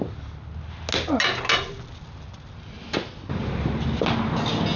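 Steel chains clinking and heavy metal clanking as a steel target plate is hung on a metal stand. There are three quick sharp clanks about a second in and two more near three and four seconds, with a steady noise underneath in the second half.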